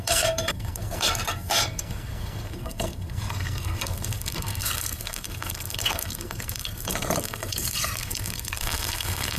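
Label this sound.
frying food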